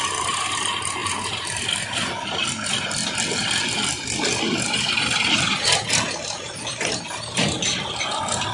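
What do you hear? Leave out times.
Diesel engines of a JCB 3DX backhoe loader and a Sonalika tractor running steadily, with knocks, rattles and scraping as soil is loaded into the tractor's steel trolley.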